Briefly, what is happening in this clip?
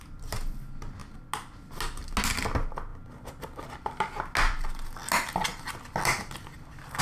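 Plastic shrink-wrap tearing and crinkling as a white Leaf Expo Ink hockey card box is unwrapped and its lid lifted off.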